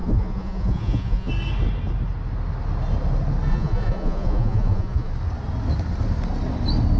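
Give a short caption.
Auto-rickshaw engine running as it drives through city traffic, heard from inside its open-sided passenger compartment.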